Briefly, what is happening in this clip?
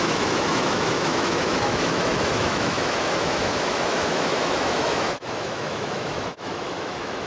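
Waterfall's white water rushing steadily.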